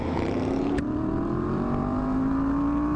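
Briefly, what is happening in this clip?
Sport motorcycle engines: one bike accelerating hard.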